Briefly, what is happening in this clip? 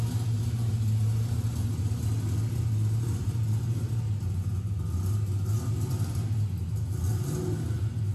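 Fox-body Mustang drag car's engine rumbling steadily, heard from drag-race footage playing on a TV.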